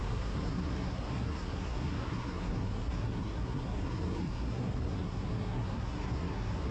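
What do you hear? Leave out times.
Steady road noise of a car driving: an even rumble of tyres and wind, with a faint whine that drifts slightly in pitch.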